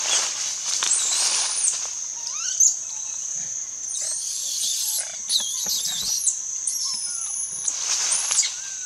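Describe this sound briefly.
Tropical forest ambience: a steady high insect drone with about a dozen short, high whistled bird calls over it and a few lower gliding chirps.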